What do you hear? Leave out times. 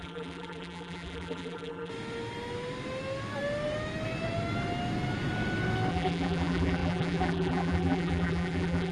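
Airliner's jet engines spooling up to takeoff thrust, heard inside the cabin.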